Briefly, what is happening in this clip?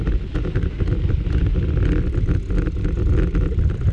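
A mountain bike ridden along a dirt trail, heard from a camera mounted on the bike: a steady rush of wind and rolling rumble, with frequent small knocks and rattles as the bike goes over bumps.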